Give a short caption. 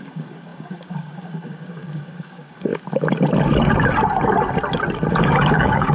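A scuba diver breathing through a regulator underwater.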